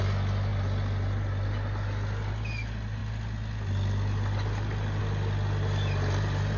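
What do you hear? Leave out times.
Diesel engine of a Komatsu D20P crawler bulldozer running steadily at working speed.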